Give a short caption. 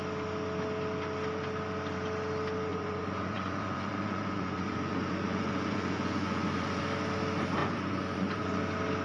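Diesel engine of a Hitachi Zaxis 210F amphibious excavator running steadily, with a steady whine over a low drone, heard from the operator's cab. A few brief knocks sound now and then.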